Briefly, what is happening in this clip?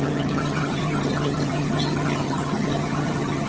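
Steady hum of aquarium equipment with a faint trickle of bubbling water running through it.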